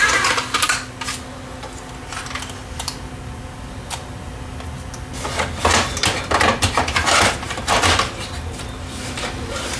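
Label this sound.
CD drive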